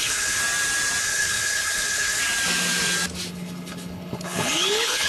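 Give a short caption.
Benchtop belt sander running with a steady whine while a steel axe head is pressed against the abrasive belt, a continuous grinding hiss.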